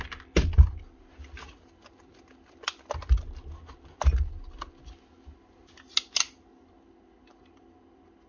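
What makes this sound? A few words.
cordless drill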